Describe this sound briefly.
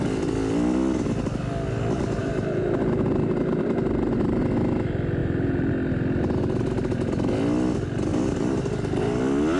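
Dirt bike engine revving up and down as the rider throttles and shifts along the trail.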